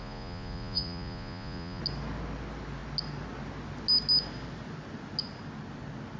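PhoCheck Tiger PCT-LB-00 handheld VOC gas detector beeping during start-up: short high beeps about once a second, with a quicker cluster of louder beeps a little past four seconds in and one more single beep after it.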